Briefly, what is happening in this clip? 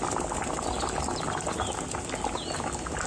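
Plums boiling hard in water in a stainless steel pot: a steady crackle of bubbling and popping.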